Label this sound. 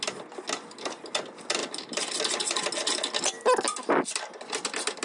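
ratchet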